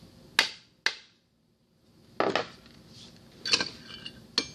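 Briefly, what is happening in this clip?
Metal pump parts knocking and clinking as they are handled on a workbench during a mechanical seal installation.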